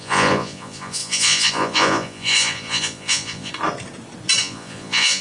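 Irregular small metallic clicks and clinks of hardware being handled and fitted against the tubular metal frame of a glider chair during hand assembly.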